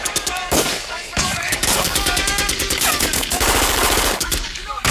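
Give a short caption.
Rapid automatic gunfire in long, continuous bursts.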